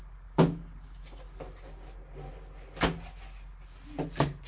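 Hit Parade hockey card box, a cardboard box with a lift-off lid, handled and opened by gloved hands. A sharp knock about half a second in, another around three seconds, and two quick knocks near the end as the lid comes off.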